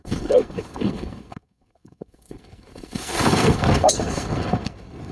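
Golf driver striking a ball off the tee: one sharp click about three and a half seconds in, amid a rushing hiss, after some quiet shuffling on the tee. The ball is caught slightly off, very nearly a mishit.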